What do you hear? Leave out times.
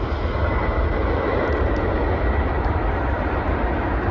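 Boeing 757's twin jet engines at take-off thrust as the airliner lifts off and climbs away: a loud, steady roar with a faint high whine in it.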